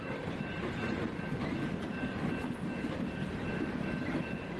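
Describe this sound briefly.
Loaded freight cars of a BNSF mixed freight rolling past at trackside: tank cars, a centerbeam flatcar and boxcars. The wheels and rails make a steady rolling rumble and rattle, with faint high steady ringing and an occasional sharp clank.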